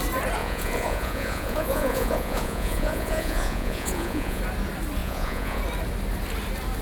Taipei, Taiwan(TSA) - in the Airport
Songshan District, Taipei City, Taiwan, 9 November 2012